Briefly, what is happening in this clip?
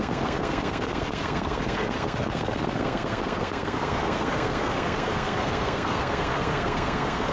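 Heavy rain pouring steadily onto the road and trees.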